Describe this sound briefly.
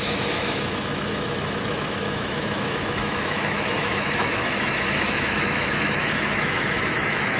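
JCB 3CX Sitemaster Plus backhoe loader's four-cylinder diesel engine running steadily while the hydraulics work the backhoe arm.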